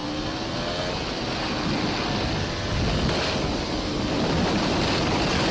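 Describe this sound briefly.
Motorcycle engine heard from an onboard camera.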